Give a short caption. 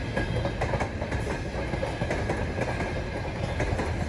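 Freight train of container flatcars rolling past close by: a loud, steady rumble of steel wheels on the rails, with a rapid run of clicks as the wheels cross the rail joints.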